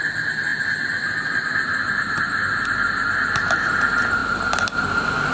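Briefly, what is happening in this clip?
A chorus of frogs calling at night: a dense, continuous high trilling that holds steady, its pitch stepping between two close bands now and again, with a fainter steady higher tone above it.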